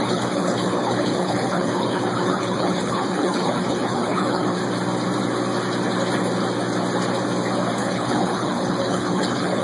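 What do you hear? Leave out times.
Saltwater aquarium pond's circulation equipment running: a steady hum of pumps over the constant rush of moving water.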